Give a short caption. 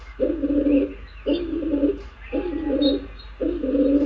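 Stock dove calling incessantly.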